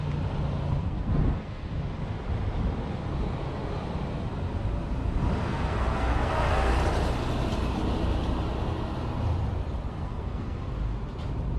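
Street traffic with a steady low rumble, and one vehicle passing close that is loudest about five and a half to seven and a half seconds in.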